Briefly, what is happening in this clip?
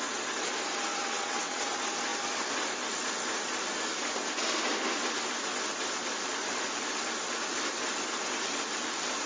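Steady, loud mechanical din of factory machinery running, with a constant high hiss on top.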